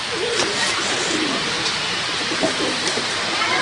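White domestic pigeons cooing, a few low calls over a steady background hiss.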